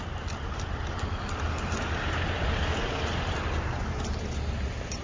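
A car passing on the road alongside, swelling and fading over a couple of seconds, over a steady low rumble, with scattered light jingling clicks as the person walks.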